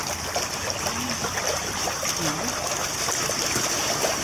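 Pool water lapping and trickling as a black Labrador retriever swims through it, over a steady high hiss.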